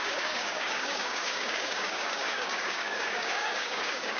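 Live audience applauding steadily, with a few voices in the crowd mixed in.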